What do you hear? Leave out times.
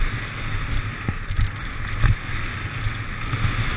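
Mountain bike riding fast down a dirt and gravel trail.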